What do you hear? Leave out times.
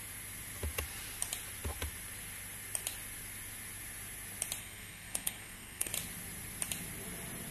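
Irregular clicks of a computer keyboard and mouse, with a few low thumps, over a steady low hum.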